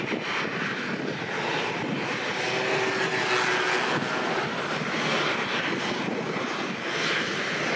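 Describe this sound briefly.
Boeing 737's twin turbofan engines running at taxi power.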